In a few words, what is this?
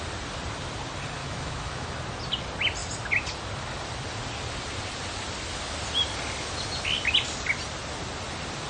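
birds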